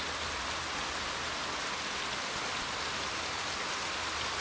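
Breaded ling cod and rockfish fillets sizzling in 375°F vegetable oil inside a lidded electric deep fryer: a steady, even hiss with a faint low hum beneath it.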